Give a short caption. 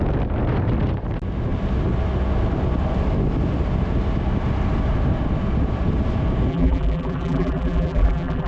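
Wind rushing over the microphone of a touring motorcycle riding at road speed, with its engine and road noise underneath.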